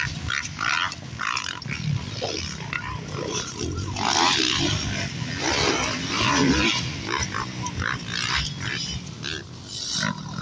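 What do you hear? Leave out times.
Motocross bikes racing past on a dirt track, engines revving up and down between gear changes; the sound swells and fades as bikes come and go.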